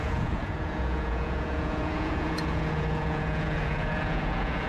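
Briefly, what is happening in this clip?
DAF heavy recovery truck's diesel engine running steadily with the PTO engaged to drive the hydraulic boom and underlift. A few sharp clicks or knocks sound over it.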